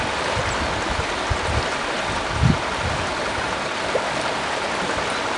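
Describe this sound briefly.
Steady rushing of a small river flowing past an ice shelf.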